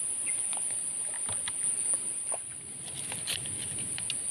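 Steady high-pitched chirring of insects, with scattered faint clicks and rustles of handling.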